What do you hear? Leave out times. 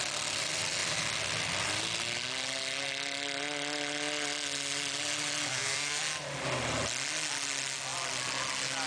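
Several compact demolition derby cars' engines revving hard, their pitch rising and falling again and again as they push and ram one another on the dirt track.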